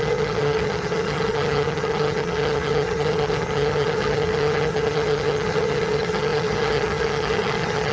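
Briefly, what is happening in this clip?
Claas Lexion 760 combine harvester running steadily under load while harvesting rice: a continuous machinery drone with a strong, even hum held throughout.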